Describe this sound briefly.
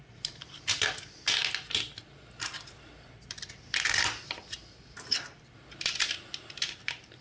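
Irregular sharp plastic clicks and snaps as clear 3D-printed diffuser pieces are pressed into the segment openings of a 3D-printed seven-segment display frame.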